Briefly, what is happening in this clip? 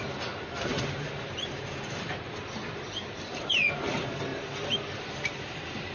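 Canaries giving short, sharp, downward-sliding chirps, about ten spread irregularly through the stretch, over soft splashing and wing flutters from a canary bathing in a shallow water dish.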